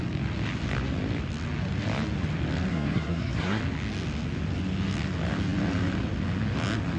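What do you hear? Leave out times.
Engines of a pack of motocross bikes racing over jumps.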